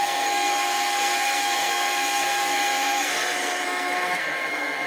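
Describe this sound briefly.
Shopsmith jointer running with a steady whine as a scrap pine 2x4 is face-jointed.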